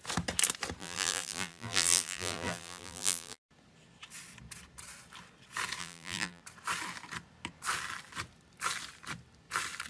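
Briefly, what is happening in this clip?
Hands squeezing, stretching and pressing slime: a dense, steady run of sticky crackles and small pops.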